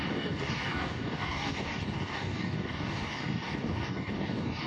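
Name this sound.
reversing alarm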